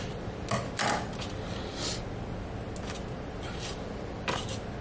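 Kitchen scissors snipping through soft biscuit dough: a few sharp clicks of the blades closing in the first second or so, the loudest about a second in, then another lighter click later.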